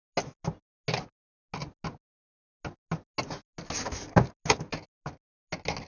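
Chopped-up time-lapse audio of workbench handling: well over a dozen brief snippets of clicks and clatter from hand tools, steel bolts and a plastic box lid, each cut off into dead silence, with a slightly longer run of rattling a little past the middle.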